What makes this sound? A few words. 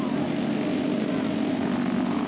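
go-kart engine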